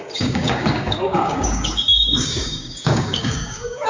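Basketball game in a large gym: a basketball bouncing on the court and players' voices, echoing in the hall, with a short high squeak about two seconds in.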